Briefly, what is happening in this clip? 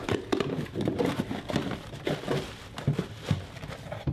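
Cardboard shipping box being opened by hand: packing tape cut and torn, and the cardboard flaps scraping and crinkling as they are pulled open.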